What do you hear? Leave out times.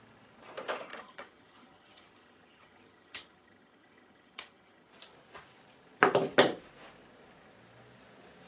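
Scissors cutting a wool thread.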